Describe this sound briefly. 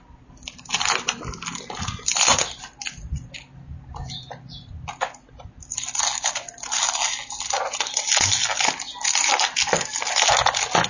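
Toy-car packaging handled by hand: cardboard box and clear plastic wrap crinkling and rustling in irregular bursts.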